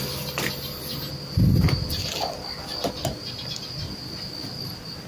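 Steady high insect chirping, like crickets. A dull thump comes about one and a half seconds in, with a few light clicks.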